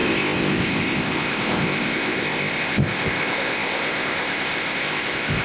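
Small high-pressure plunger washer pump running steadily, its water jet hissing hard from the spray nozzle over a low hum, with one short knock about halfway through.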